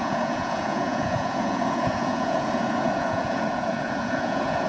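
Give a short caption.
Electric regional trains: a double-deck train approaches with a steady whining hum.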